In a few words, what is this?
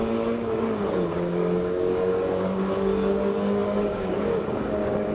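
race car engine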